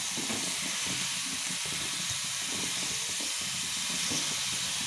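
Grated radish frying in hot oil in a kadhai while being stirred, giving a steady sizzling hiss.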